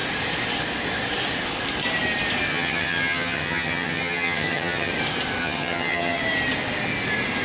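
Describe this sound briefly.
N-gauge model train's electric motor giving out a simulated VVVF inverter sound, made by a microcontroller PWM controller driving the unmodified motor.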